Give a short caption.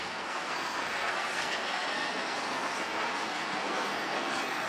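E259 series Narita Express electric train pulling out.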